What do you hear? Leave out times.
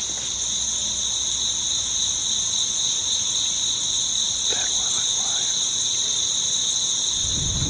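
A steady chorus of insects, an even, high, shrill drone at two pitches.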